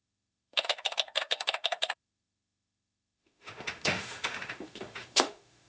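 A rapid run of typewriter key strikes lasting about a second and a half. About three and a half seconds in, room noise starts with a few sharp knocks as a door is opened.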